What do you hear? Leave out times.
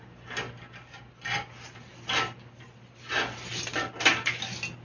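Rulers and a metal L-square being handled on a table.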